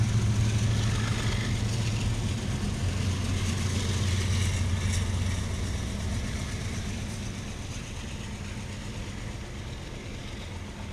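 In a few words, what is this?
train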